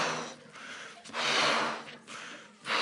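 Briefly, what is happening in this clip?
A man blowing hard into a balloon to inflate it by mouth.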